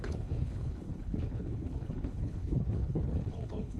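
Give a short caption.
Wind buffeting the microphone with water slapping against a kayak, with scattered knocks and splashes.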